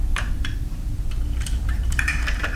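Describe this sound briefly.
LEGO plastic bricks and parts clicking and clattering as they are handled and pressed together, in irregular sharp clicks.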